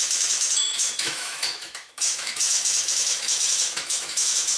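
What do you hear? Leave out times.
1969 Smith-Corona Super Sterling manual typewriter being typed on at a quick, steady pace, its typebars clacking against the platen with a few brief pauses.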